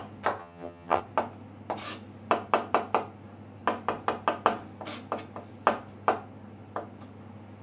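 Kitchen knife chopping cooked broccoli and its stems on a white plastic cutting board: sharp knocks of the blade on the board, in short quick runs with brief pauses between.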